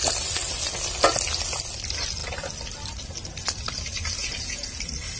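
Fish pieces sizzling in hot mustard oil in an iron kadhai, the hiss thinning out as they are lifted out with a steel ladle. A sharp clink of the ladle about a second in and another a little after four.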